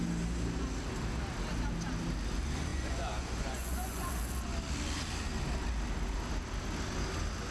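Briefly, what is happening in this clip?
Steady city street traffic noise with low rumble as a large group of cyclists rides past alongside cars, with indistinct voices of riders and bystanders.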